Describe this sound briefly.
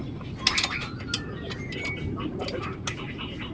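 Sharp metallic clicks and clinks at irregular intervals as a hand tool works the bolts of a car's exhaust pipe from underneath.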